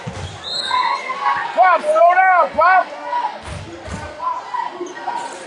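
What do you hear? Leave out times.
Basketball game sounds in a gymnasium: the ball bouncing and dribbling on the hardwood court and sneakers squeaking.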